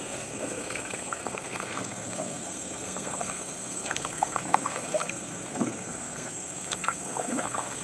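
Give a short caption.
Kayak paddle blades dipping and pulling through calm water, with light splashes and drips, over a steady high insect buzz.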